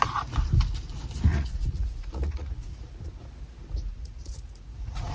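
Handling noises as the straps and bracket of a baby car-monitor camera are fastened around a car seat headrest: scattered light clicks, knocks and soft thumps, busiest in the first two seconds, with a short rustle near the end.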